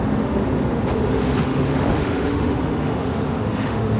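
Car driving on a wet road in the rain: a steady low rumble of engine and tyres under a hiss of water, the hiss brightening about a second in, with one light tick about two seconds in.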